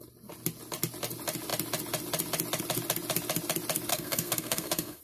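Vintage all-metal Sewmor 990 sewing machine running and stitching through fabric, running smoothly: its motor hums up and the needle mechanism ticks evenly at about five strokes a second, then it stops shortly before the end.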